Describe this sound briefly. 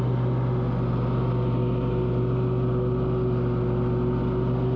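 Snapper Pro mower's engine running steadily at an even speed, with a constant hum that barely changes pitch.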